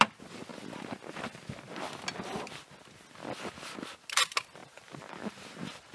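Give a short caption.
Footsteps crunching in snow and clothing rustling as a person shifts about and kneels down.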